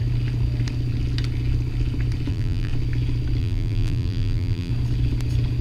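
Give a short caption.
Electric rod-turning motor running with a steady low hum while it spins the fishing rod.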